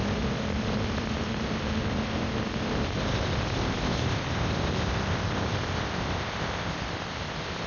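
Steady rushing of wind and water around a motorboat underway, with a low engine hum beneath it that fades out about three seconds in.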